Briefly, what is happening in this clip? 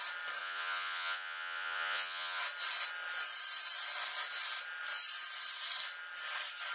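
Lathe tool cutting a spinning wooden cup blank: a high scraping cut broken by many brief pauses as the tool lifts off, over a steady whine.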